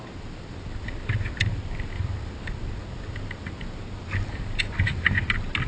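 Light clicks and scrapes of a dog's claws on a boat's deck as it shifts its footing, coming in scattered bunches and busiest in the second half, over a faint low hum.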